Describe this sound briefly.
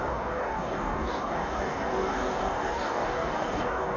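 Class 375 Electrostar electric multiple unit approaching slowly, a steady rumble with a faint hum, while small birds chirp now and then.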